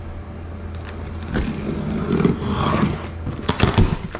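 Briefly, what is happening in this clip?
Plastic packing straps being pulled off a cardboard box and the box flaps opened: cardboard scraping and rustling.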